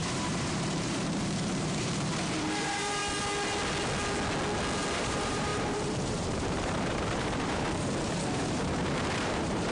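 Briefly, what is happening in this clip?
Passenger train running at speed, heard from an open window: loud rushing wind buffeting the microphone over the rumble of the wheels on the rails.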